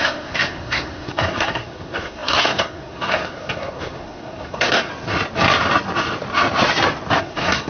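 Stainless-steel stove flue pipe sections scraping and clinking as they are pushed together and worked up through the tent's stove jack. The scrapes and knocks come irregularly and get louder and busier in the last few seconds, then stop abruptly.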